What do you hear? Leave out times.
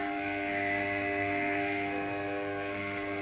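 Corded electric hair clippers running with a steady buzz as they shave a head of long hair.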